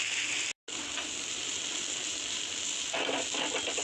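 Oil and vegetables sizzling steadily in a nonstick frying pan as crispy-fried prawns are added. About three seconds in, a slotted nylon spatula starts scraping and stirring them through the pan. The sound drops out completely for a moment under a second in.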